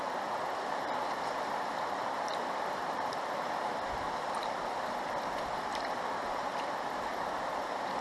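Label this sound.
river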